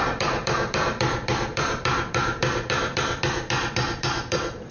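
Brass hammer tapping a tight-fitting dowel pin into a precision hole in a 4140 steel plate: a steady, even run of light metallic taps at about four a second, with a faint ring between taps.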